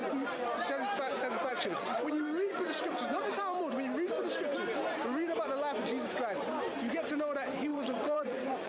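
Speech only: a man talking steadily, close to the microphone.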